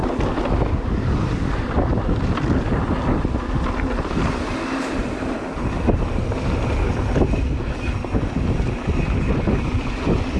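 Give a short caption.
Mountain bike riding over dirt singletrack: wind buffeting the GoPro's microphone over the rumble of tyres on dirt, with a constant run of small knocks and rattles from the bike on rough ground.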